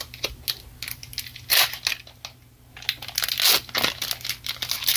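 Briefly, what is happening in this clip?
A foil Pokémon booster pack being torn open and crinkled by hand.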